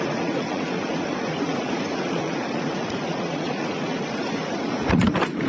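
Steady rushing noise with no pitch, like water or wind outdoors, with a quick cluster of knocks or bumps about four and a half seconds in.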